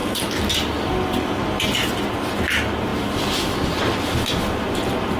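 A handful of light, sharp clicks and taps of glass and kitchen things being handled at a glass jar. The clearest tap comes a little past halfway.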